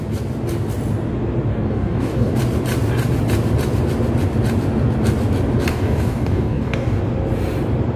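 Hand hacksaw cutting through a plastic PPR pipe: the blade rasps back and forth in steady, repeated strokes. The cut is slow going because the pipe material is tough.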